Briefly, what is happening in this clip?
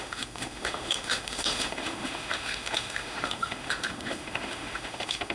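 A person chewing and biting crispy fried food, giving irregular wet clicks and crunches.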